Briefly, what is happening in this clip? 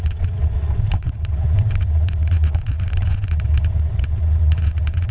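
Polaris 570 ATV's single-cylinder four-stroke engine running steadily under way, a deep continuous rumble. Many short clicks and knocks come from the tyres and chassis on loose gravel.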